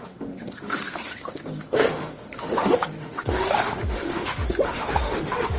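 Water sloshing and splashing in a shallow foldable dog pool as Rottweilers wade through it, in irregular swishes. From about halfway a run of low, evenly spaced thuds joins in.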